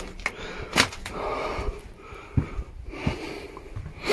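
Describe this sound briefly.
A person breathing and sniffing close to the microphone in a few short breaths, with a few sharp clicks or taps in between.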